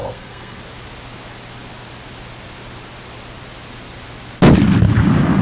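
A balloon filled with hydrogen and oxygen detonating: one sudden, very loud bang about four and a half seconds in that trails off over a couple of seconds, over a steady hiss.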